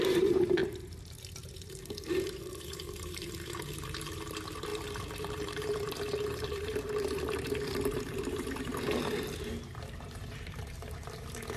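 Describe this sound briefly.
Flush water draining from a Yamaha R15's radiator cooling system and pouring in a stream into a plastic jug.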